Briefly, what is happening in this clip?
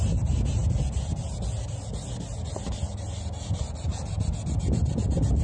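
Wet sandpaper rubbed by hand back and forth over a plastic headlight lens: a continuous run of quick sanding strokes.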